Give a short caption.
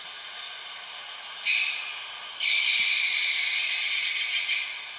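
Hissing noise over a steady background hiss, part of the Archäoskop installation's soundscape.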